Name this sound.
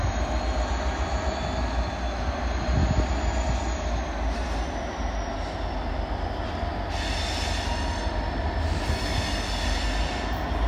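diesel locomotive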